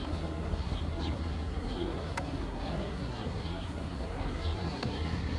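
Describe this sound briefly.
CSX GP40-3 diesel locomotive rolling slowly around a curve: a steady low engine rumble with irregular clicks and clacks from its wheels on the track.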